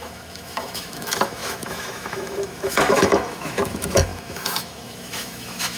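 Knocks and clicks of a phone being handled and moved, with a loud cluster of three or four knocks about two and a half seconds in and another knock about a second later, over a faint steady low hum.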